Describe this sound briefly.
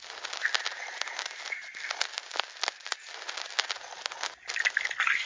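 Homemade fermented mango and passion fruit soda fizzing: a dense, irregular crackle of popping bubbles.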